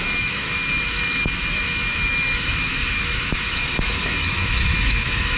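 Outdoor campsite sound: a steady low rumble with a few sharp knocks, likely from tent gear being handled. About two and a half seconds in, a bird gives a quick run of about six rising chirps.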